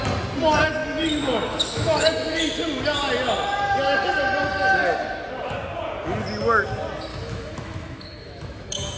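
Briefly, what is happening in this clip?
A basketball bouncing on a hardwood gym floor, mixed with players' voices, all echoing in a large gymnasium.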